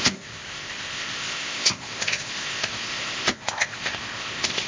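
A hatchet striking an aluminium can laid on a log: a string of sharp metallic clinks at irregular intervals, about a second or less apart, over a steady hiss.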